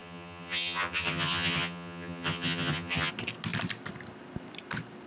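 Typing on a computer keyboard: quick runs of keystrokes in two main bursts with short pauses between, then a few single keystrokes near the end.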